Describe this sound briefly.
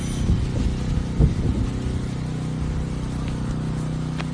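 A motor running with a steady low hum throughout.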